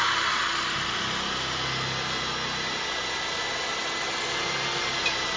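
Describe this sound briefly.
Cheap electric polisher with a sponge buffing pad running steadily while polishing a yellowed acrylic sheet.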